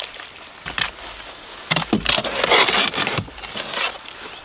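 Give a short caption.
Shovel scraping and turning wet concrete in a metal wheelbarrow.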